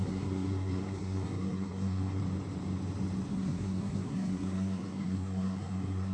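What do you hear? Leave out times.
Kubota DC60 combine harvester running steadily while it harvests rice: a constant low engine drone from its Kubota V2403 diesel, with no change in speed.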